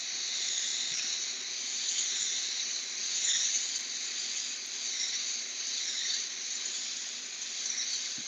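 Iwata Eclipse airbrush spraying, a faint steady hiss of air and paint from the nozzle as light shading is laid on.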